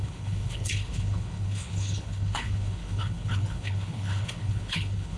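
Induction cooktop humming faintly in a steady on-off pulse, about two and a half beats a second, as at a low power setting. A few light clicks from handling at the pan come over it.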